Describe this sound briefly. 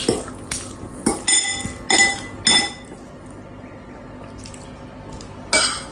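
Metal cutlery clinking and scraping against a ceramic bowl.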